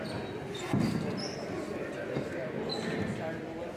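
A basketball bouncing once on a hardwood gym floor, a single sharp thud about a second in, over the murmur of voices in the gym.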